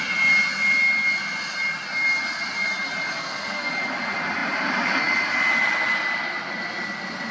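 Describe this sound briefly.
Lim-2 (Polish-built MiG-15) taxiing, its centrifugal-compressor turbojet giving a steady high whine over a rushing noise.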